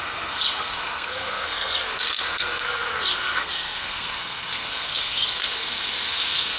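Small birds chirping intermittently, with a rustling hiss and a few sharp clicks from a red fox nosing about in dry leaf litter. The loudest click comes near five and a half seconds in.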